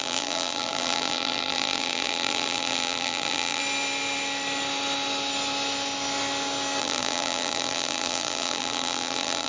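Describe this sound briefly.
Table saw running with a steady motor hum while its blade cuts through a wooden board fed along the rip fence.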